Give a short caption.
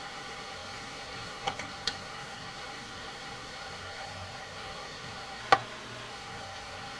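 Steady low background hum with a few small clicks from a screwdriver and metal reel parts as the handle nut-cap retaining screw is driven in.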